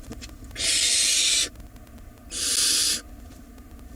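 Barn owl nestlings giving two raspy hissing calls, the first about a second in and lasting nearly a second, the second shorter, about two and a half seconds in.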